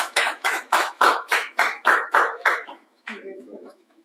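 Hands clapping in an even, quick rhythm, about four claps a second, stopping a little before the end. The clapping follows the close of a spoken message.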